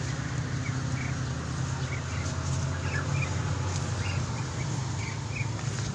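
Birds chirping in many short, high notes scattered throughout, over a steady low rumble.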